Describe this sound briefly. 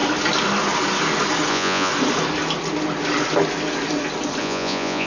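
Handheld shower wand spraying water steadily into a bathtub, rinsing a wet cat.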